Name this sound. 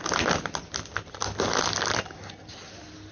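plastic wrapper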